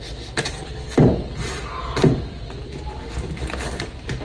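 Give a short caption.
Snap-off utility knife blade scraping and slicing along the packing tape of a small cardboard parcel, with scattered clicks and rustling as the box is turned in the hands. Two sharp knocks.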